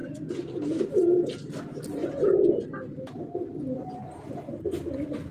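Domestic pigeons cooing over and over in a loft, low rounded coos repeating every second or so, with scattered light clicks.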